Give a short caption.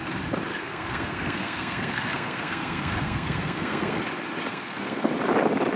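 Kubota DC-93 combine harvester running steadily, its diesel engine and threshing gear working as it harvests.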